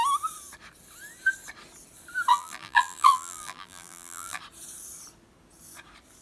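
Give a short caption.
Small terrier-type dog whining.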